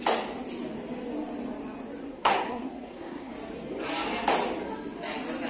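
Low murmur of voices in a hall, broken by three sharp knocks about two seconds apart.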